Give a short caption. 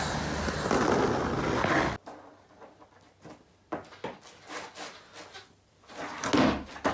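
Skateboard wheels rolling on concrete, with sharp clacks of the board hitting the ground.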